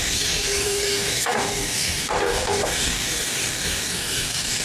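Cauliflower frying in butter in a skillet, sizzling steadily. A knock about one and a half seconds in and a quick cluster of ringing metallic knocks a second later come from the pan as it is handled on the burner.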